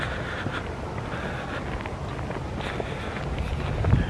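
Footsteps of a person walking, with a steady low wind rumble on the microphone of a handheld camera.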